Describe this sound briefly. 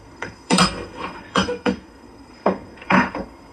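A ladle knocks and clinks against a stainless steel saucepan and a plate as stew is dished out.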